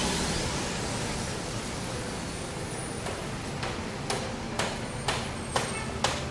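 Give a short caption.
Street traffic noise, a steady wash of road sound.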